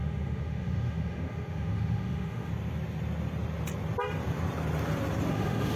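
Suzuki Jimny LJ80 engine running at low revs as it crawls along a muddy trail. A single short horn toot sounds about four seconds in.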